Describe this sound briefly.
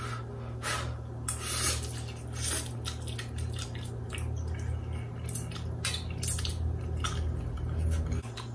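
A person eating instant noodle soup: slurping noodles and chewing, with many short wet clicks and crunches.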